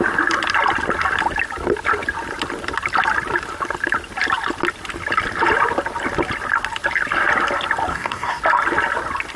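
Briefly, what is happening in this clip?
Shallow sea water heard from just below the surface through an underwater camera housing: a steady, muffled sloshing and gurgling, with many scattered sharp clicks and ticks.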